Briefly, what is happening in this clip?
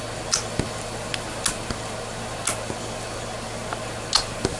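Glitter slime being stretched and pressed by hand, giving a dozen or so sharp pops and clicks at irregular intervals as air pockets in it burst, over a steady background hum.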